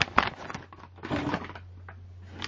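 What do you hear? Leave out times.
Clear plastic parts bags crinkling and rustling as they are handled, with the hard parts inside clicking against each other, in three bouts with short pauses between.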